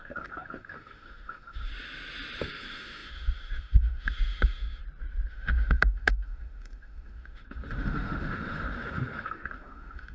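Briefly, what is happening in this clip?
Diver breathing underwater on a scuba regulator: hissing inhalations alternating with bubbling exhalations, about three slow breaths. A steady high whine runs underneath, with a few sharp knocks in the later part.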